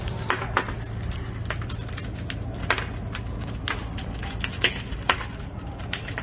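Large fire burning against a building wall, crackling and popping irregularly over a steady low rumble.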